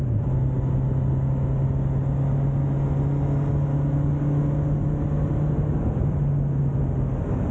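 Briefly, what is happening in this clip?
Suzuki GSX1250FA's inline-four engine running under way.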